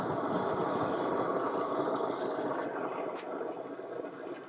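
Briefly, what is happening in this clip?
A propane grill-gun torch lighting lump charcoal.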